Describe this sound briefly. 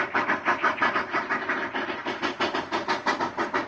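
Durango & Silverton narrow-gauge steam locomotive working a train.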